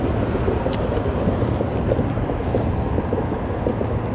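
Steady low, rough outdoor rumble with no clear pitch, and one sharp click about a second in.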